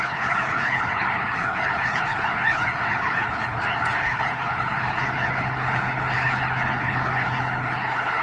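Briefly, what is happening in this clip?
A huge flock of snow geese calling all at once: a dense, unbroken chorus of overlapping high honks that keeps on steadily.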